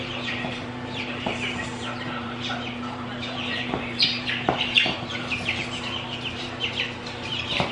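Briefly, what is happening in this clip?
Young pullet chicks peeping and cheeping in quick short calls over and over, with a steady hum underneath and a few sharp taps.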